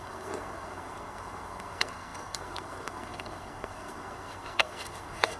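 A few short, sharp clicks of hands handling a plastic cable junction box and its gland nut, the loudest about four and a half seconds in, over a steady faint hiss.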